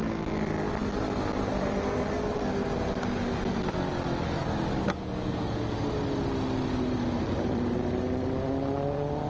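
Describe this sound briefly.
Kawasaki Ninja 650's parallel-twin engine pulling on the move, heard from the rider's seat: the revs rise and fall several times.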